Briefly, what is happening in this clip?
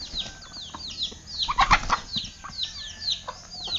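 Chickens peeping continually.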